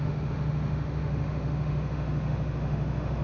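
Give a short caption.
Biogas-fuelled Iveco truck's engine running steadily, a constant low hum with no change in pitch.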